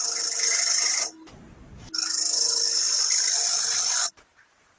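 Spindle gouge cutting into hard spalted wood spinning on a wood lathe: a high hissing scrape in two passes of about two seconds each, with a short break between.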